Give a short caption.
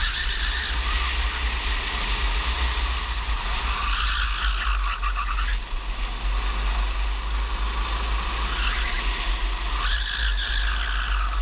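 Racing kart engine running hard, heard from a camera mounted on the kart, with heavy wind rumble on the microphone.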